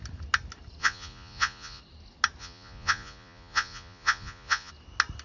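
About a dozen sharp, short clicks, roughly two a second, from the SOTO G-Stove compact gas burner and its canister fitting as they are worked by hand.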